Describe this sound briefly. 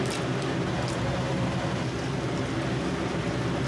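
Kitchen cooking sounds: a steady hiss over a low hum.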